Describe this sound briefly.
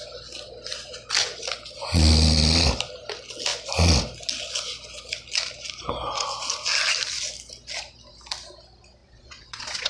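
Paper-backed plastic blister packaging being torn and crinkled open by hand, with scattered crackles and clicks.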